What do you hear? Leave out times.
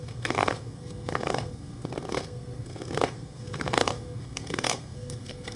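A deck of tarot cards being shuffled in the hands.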